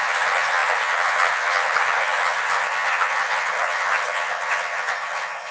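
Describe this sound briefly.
Lecture audience applauding steadily after the talk ends.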